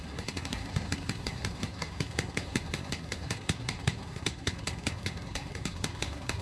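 Small engine chugging steadily like an idling tractor, with sharp, even putts about six or seven a second.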